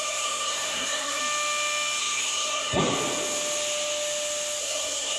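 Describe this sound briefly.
CNC router running: a steady hiss with a couple of held whining tones, typical of the machine's vacuum-table pump and drives.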